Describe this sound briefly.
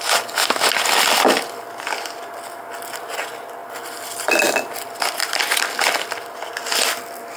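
Plastic snack bag of five-spice peanuts being handled and torn open: crinkling and rustling in irregular bursts, with some sharp clicks, and peanuts rattling against a ceramic bowl.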